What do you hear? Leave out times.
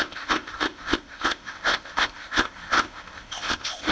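A person chewing hard clear ice.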